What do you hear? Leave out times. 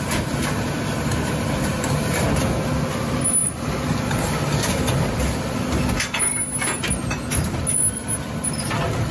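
Mack LR rear-loader garbage truck running steadily, with frequent irregular knocks and clanks over the engine sound.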